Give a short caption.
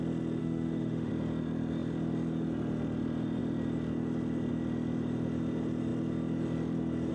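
Quad bike (ATV) engine running at steady revs.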